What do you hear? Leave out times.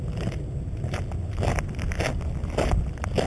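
Footsteps crunching on loose rock and gravel, irregular short crunches, over a steady low rumble.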